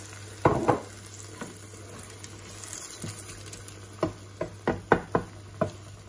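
Beaten egg frying in a nonstick pan with a faint sizzle, with a wooden spatula scraping and tapping the pan in a quick run of strokes over the second half. A double knock comes about half a second in, under a steady low hum.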